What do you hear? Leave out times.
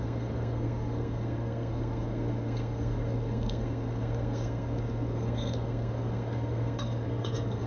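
Metal fork and spoon clinking and scraping against a dinner plate while eating spaghetti.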